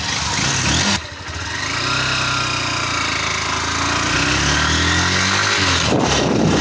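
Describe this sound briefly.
Honda CB Hornet 160R's single-cylinder engine accelerating hard through the gears.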